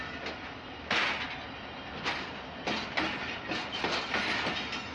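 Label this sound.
train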